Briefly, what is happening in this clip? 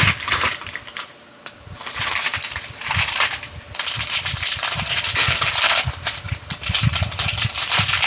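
Clear plastic parts bag of small toy building-brick pieces being handled and shaken: crinkling plastic with the pieces rattling and clicking inside.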